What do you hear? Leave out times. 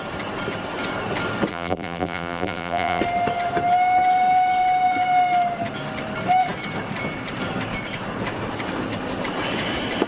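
Steam locomotive rolling slowly, its wheels and running gear making a steady clatter.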